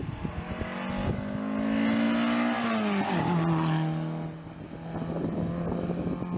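Ford Escort Mk2 rally car's engine under hard acceleration, its note climbing as it approaches, then dropping sharply in pitch as the car goes past about three seconds in. It holds a steady lower note as it pulls away, and the sound cuts out briefly near the end.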